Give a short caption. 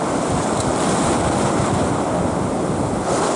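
Sea waves washing against the shore, swelling and falling back, with wind gusting on the microphone.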